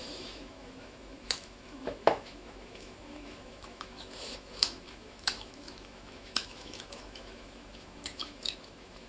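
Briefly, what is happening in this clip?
Close-miked chewing of soft food eaten by hand, chicken curry and rice.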